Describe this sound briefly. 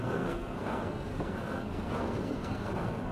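Street traffic noise with wind buffeting the microphone, swelling and fading.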